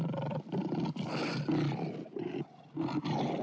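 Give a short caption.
Lions growling and snarling in repeated rough bursts while wrestling in play.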